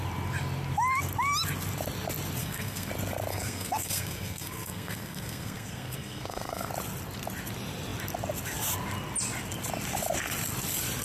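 Baby raccoons calling: two quick rising chirps just after half a second in, then scattered short chirps and a brief purring trill a little past the middle.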